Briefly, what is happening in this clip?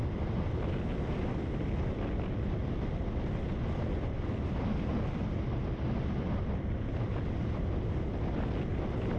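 Steady, heavy wind noise on the microphone of a moving motorbike, with the ride's road and engine noise underneath.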